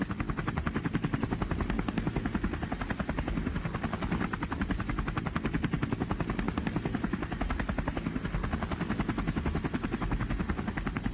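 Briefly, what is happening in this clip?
Quadcopter drone's propellers running steadily, a dense, rapid pulsing with no change through the flight.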